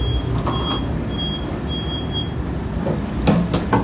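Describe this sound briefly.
A fryer timer beeping.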